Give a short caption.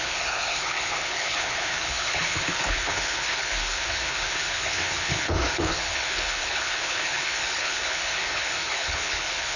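Ground meat sizzling in a frying pan, a steady hiss, as sliced peppers and onions are dropped on top.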